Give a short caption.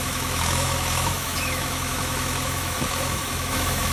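Looped engine sound of a heavy vehicle idling steadily.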